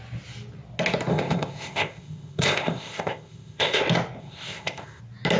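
Adjustable wrench clicking and clacking on a faucet's metal cartridge nut as the new cartridge is tightened in short strokes. The clicks come in four short clusters, about a second and a half apart.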